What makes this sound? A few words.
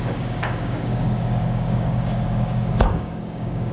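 pry bar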